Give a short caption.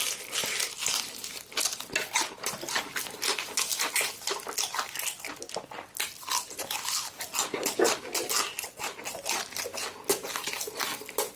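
Close-miked crunching and chewing of crispy fried chicken.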